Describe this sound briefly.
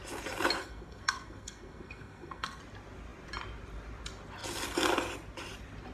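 Eating noodles from a ceramic bowl: wooden chopsticks and a metal spoon click against the bowl.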